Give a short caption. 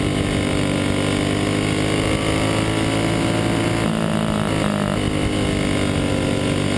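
Racing kart engine heard from on board at full race pace.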